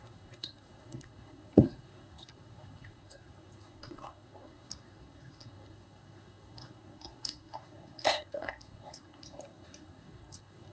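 A person drinking from a tall glass in long draughts, with faint swallowing and small mouth clicks. There is a single low knock about one and a half seconds in and a sharper click about eight seconds in.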